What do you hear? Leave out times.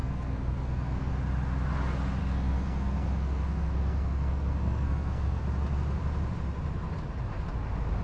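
DAF XF truck's diesel engine droning steadily with tyre and road noise on the move, the engine note shifting a couple of times, with a few brief swells in the noise.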